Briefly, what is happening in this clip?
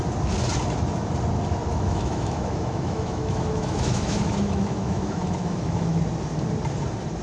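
Cabin noise of a NABI 60-BRT articulated city bus under way: steady engine and road noise with a few brief rattles.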